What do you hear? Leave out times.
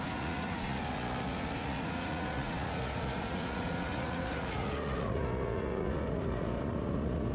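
Supercharged 5.0 V8 of a 2020 Mustang GT with an ESS G3X kit at full throttle. The engine note climbs through each gear and drops back at each upshift.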